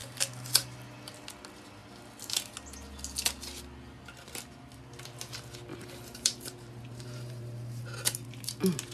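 Painter's tape being peeled off the back of a resin-coated glass tray, with irregular small crackles and snaps as it lifts away from the glass and from epoxy resin that has run over onto it.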